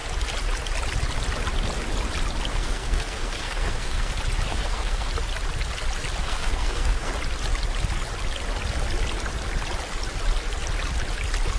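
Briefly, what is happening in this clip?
Steady rushing water with a strong deep rumble underneath, even and unbroken throughout.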